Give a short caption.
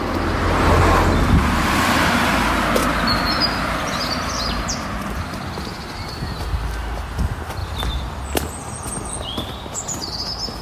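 Outdoor street ambience.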